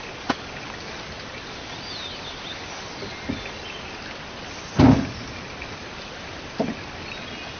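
A car's rear hatch slammed shut about four and a half seconds in: one heavy thud. A few light knocks from gear being loaded come before it, with faint bird chirps behind.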